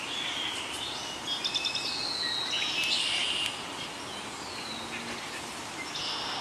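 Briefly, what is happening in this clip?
Several birds singing and chirping outdoors.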